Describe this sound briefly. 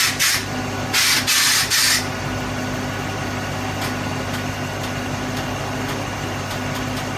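Air-ride suspension valves hissing in short, sharp bursts, about a dozen in quick clusters, as the switches are flicked to let air into and out of the bags. Underneath, the bus's Ford FE big-block V8 idles steadily.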